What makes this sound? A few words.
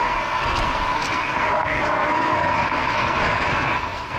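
vehicle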